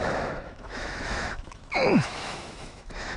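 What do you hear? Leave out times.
A person breathing hard and fast close to the microphone, gasping from exertion.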